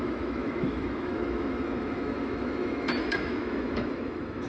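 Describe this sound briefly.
Box truck's rear liftgate being worked from its pendant control: a steady mechanical hum.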